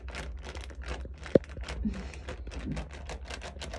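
Plastic cake-mix packet crinkling in quick, irregular crackles as it is shaken and its powder poured into a ceramic bowl. One sharp knock stands out about one and a half seconds in.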